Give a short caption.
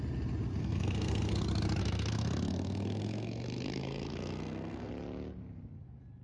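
A road vehicle accelerating.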